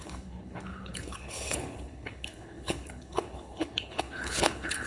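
Close-miked eating sounds: chewing a mouthful of rice and mutton curry, with irregular wet mouth clicks, as fingers mix the rice on the plate.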